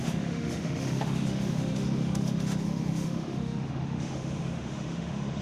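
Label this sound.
vehicle engine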